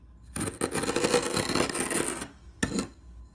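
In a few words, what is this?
kinetic sand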